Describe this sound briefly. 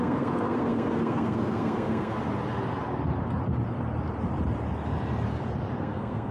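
Wind and road noise from a fast-moving electric bike, with cars passing close by in the neighbouring lane.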